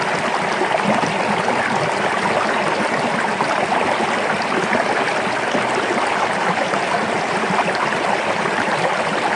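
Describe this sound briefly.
Small creek flowing: a steady, unbroken burble of running water.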